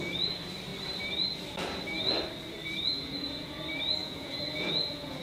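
Small animals chirping in the background: short high chirps repeat about twice a second over a faint, steady high-pitched drone.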